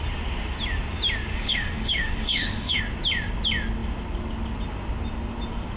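A songbird singing a run of about eight clear notes, each sliding down in pitch, at two to three a second, followed by a single rising note near the end.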